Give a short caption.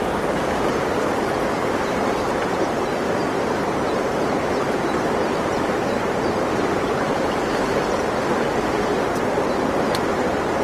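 Steady rushing of a large, swift river's current flowing past a rocky bank.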